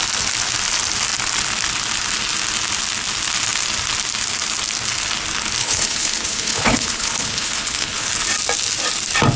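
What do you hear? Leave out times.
Sourdough bread slices sizzling as they toast in a pan, a steady hiss with fine crackles.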